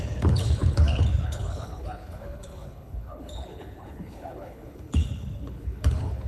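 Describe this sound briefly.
Basketball bouncing on a hardwood gym floor during play, with voices of players and spectators, all echoing in a large gymnasium.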